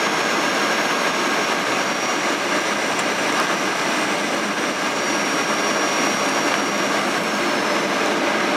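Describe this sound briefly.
Cabin noise of a Boeing 737-800 on landing: a steady rush of airflow and CFM56 engine noise.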